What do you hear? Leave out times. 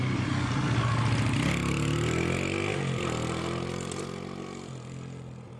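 Small Honda dirt bike engine running as the bike is ridden close past, away and back, on a cam chain that has been rejoined and spot-welded rather than replaced. The pitch rises and falls with the throttle.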